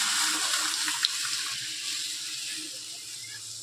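Boiled moong dal and its water being poured into a pot of hot fried masala, splashing in with a steady hiss that gradually fades. A single light clink sounds about a second in.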